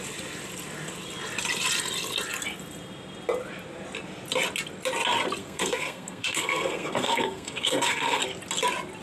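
Metal ladle stirring rice and water in a pressure cooker: irregular scrapes and clinks against the pot with sloshing. The stirring starts about halfway through, after a softer wash of sound.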